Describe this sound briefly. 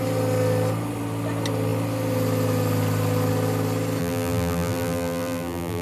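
John Deere compact tractor's diesel engine running at a steady speed while working the front loader.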